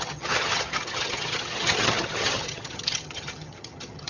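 Plastic shipping bag crinkling and rustling as hands rummage in it, a dense, continuous crackle that thins out near the end.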